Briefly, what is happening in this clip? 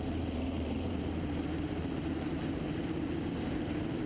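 Cessna 152's four-cylinder Lycoming engine and propeller running at takeoff power, heard from outside the aircraft with heavy wind rush on the microphone.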